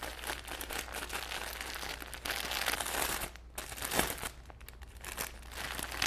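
Thin clear plastic bag crinkling and crackling as a foam bread-loaf squishy toy is handled and unwrapped from it. The crinkling comes in uneven bursts, with a short lull about three and a half seconds in and another about a second later.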